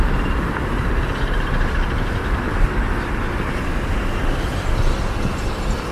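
City street traffic noise: a steady rush of passing vehicles with a low, uneven rumble underneath.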